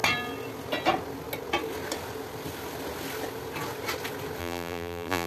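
Aluminium karahi lid clinking with a short ring as it is lifted off, then a spoon scraping and knocking against the pot as browning chicken is stirred, over a faint sizzle.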